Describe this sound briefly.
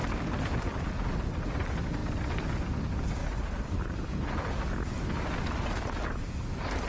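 Mountain bike descending a rough dirt trail at speed: steady wind buffeting on the on-board camera's microphone, with tyre roar and a constant patter of small knocks and rattles from the bike going over the bumpy ground.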